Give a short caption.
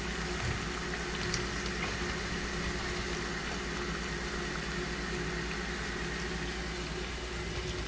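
Polvilho (cassava-starch) dough rings frying in a pot of oil, a steady quiet sizzle and bubbling.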